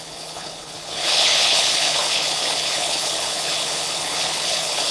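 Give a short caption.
Floured zander fillets sizzling as they fry in hot vegetable oil in a frying pan. The sizzle dips for a moment.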